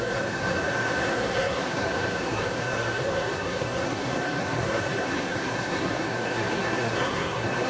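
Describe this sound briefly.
Hydraulic hot-forging press running: a steady mechanical drone with a constant high whine over it and no distinct blows.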